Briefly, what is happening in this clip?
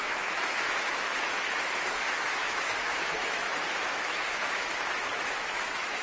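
Crowd applauding.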